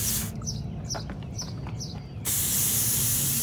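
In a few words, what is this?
spray paint can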